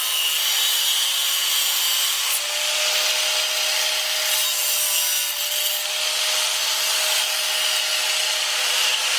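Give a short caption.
Handheld angle grinder running, its disc grinding the collar off a metal vent fitting: a steady whine with a harsh rasping hiss.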